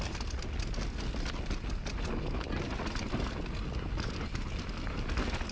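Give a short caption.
Mountain bike riding fast down a rough, loose dirt trail: tyres crunching over rocks and ruts, with a constant clatter of small knocks from the bike, over a steady wind rumble on the microphone.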